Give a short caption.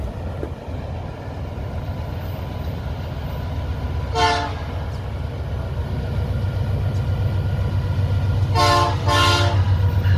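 Low diesel rumble of trains.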